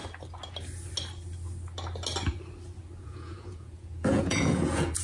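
Light clinks and knocks of ceramic and metal objects being handled. About three and a half seconds in comes a louder spell of rustling and clattering as the next items are picked up.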